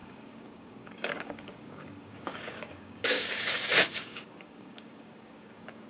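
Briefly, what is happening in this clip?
Packaging being unwrapped: plastic bubble wrap and newspaper crinkling and rustling in three long bursts, with scattered light clicks and taps from ceramic and glass dishware being handled between them.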